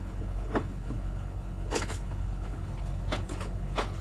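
A hand screwdriver working the small screws of a metal ceiling light fixture: a handful of faint, irregular clicks and ticks of metal on metal, over a low steady hum.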